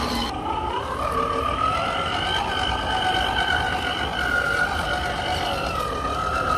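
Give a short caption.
Whine of a 1/10 scale Element RC Enduro crawler's Hobbywing Fusion 1800kv brushless motor and geared drivetrain as it crawls slowly, the pitch rising and falling with the throttle.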